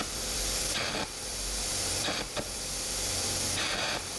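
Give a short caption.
Carbon-arc gouging rod cutting steel.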